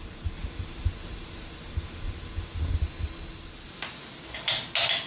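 Encon Imperial 56-inch ceiling fan running, with an irregular low thumping that stops about two-thirds of the way in. Near the end there is a faint click, then two sharp clicks a quarter second apart.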